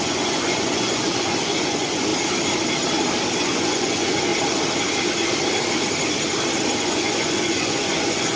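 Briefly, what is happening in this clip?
An engine running steadily with a whine over a broad rushing noise, unchanging throughout.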